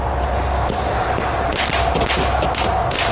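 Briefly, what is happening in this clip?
Comet Power Hammer 100-shot roman candle battery firing.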